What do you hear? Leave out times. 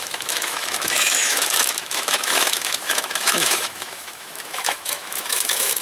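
Plastic packaging crinkling and rustling as it is handled: a zip-top bag of meat and a clear plastic food tray.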